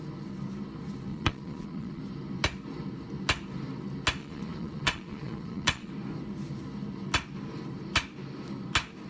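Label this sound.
hammer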